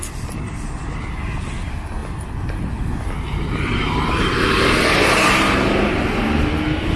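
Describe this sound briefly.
A car passing on the road beside the pavement.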